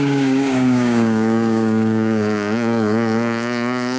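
Rally car engine running hard as the car approaches on a stage; the engine note drops over the first couple of seconds, wavers briefly about three seconds in, then climbs again as it accelerates.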